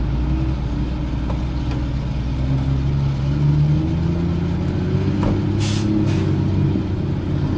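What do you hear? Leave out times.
A military cargo truck's engine running, its pitch climbing steadily as it speeds up.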